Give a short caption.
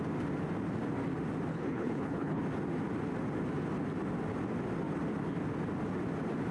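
Steady jet cabin noise inside an Airbus A320-200 in flight: a constant low rushing hum of engines and airflow, unchanging throughout.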